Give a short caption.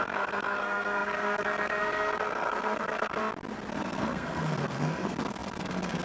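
Peugeot 106 race car's four-cylinder engine heard from inside the cabin at full throttle.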